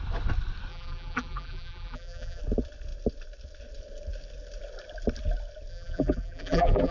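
Muffled underwater sound picked up by a camera held under the sea: a low water rumble with scattered small knocks and bubbling, louder about six and a half seconds in.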